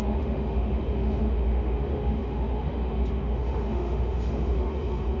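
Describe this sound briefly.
Odakyu 60000-series MSE express train running through a subway tunnel, heard from inside the passenger car: a steady, deep rumble of wheels on rail with a constant motor hum.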